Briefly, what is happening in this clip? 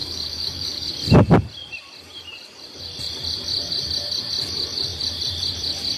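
Insects chirring in a steady, fast-pulsing high-pitched drone.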